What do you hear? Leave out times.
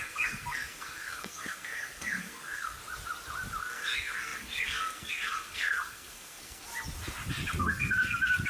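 High-pitched animal calls.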